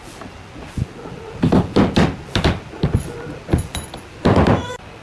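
Hammer striking a steel chisel against a wooden frame: a quick run of sharp knocks about one and a half seconds in, a few lighter taps, then a tight cluster of knocks with a faint metallic ring about four and a half seconds in.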